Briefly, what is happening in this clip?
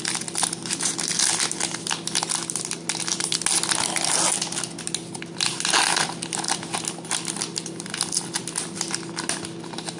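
Foil wrapper of a Topps Stadium Club baseball card pack being crinkled and torn open by hand: irregular crackling rustles.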